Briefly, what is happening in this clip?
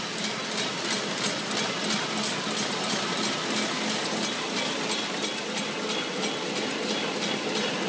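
Nanjiang HD-200 roll-fed square-bottom paper bag making machine running at production speed.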